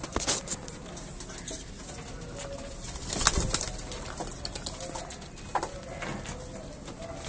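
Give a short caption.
Domestic pigeons cooing softly while they feed from a metal dish.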